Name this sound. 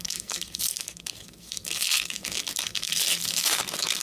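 card pack wrapper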